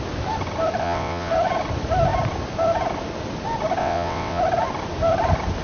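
Animal calls: a series of short, rolling, rapidly pulsed calls, about one every half-second to second, over a faint steady background hiss.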